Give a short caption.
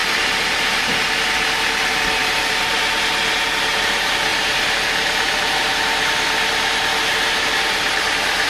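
Rail-carriage band sawmill running steadily, its blade cutting through a large hardwood log: a constant machine drone with the hiss of the saw.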